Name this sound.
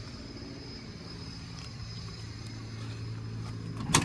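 truck door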